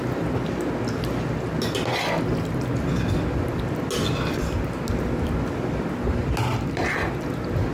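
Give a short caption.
A metal spoon scraping and knocking against a dish and a plastic container as sauced elbow macaroni is scooped and spread, in scattered short clinks and scrapes.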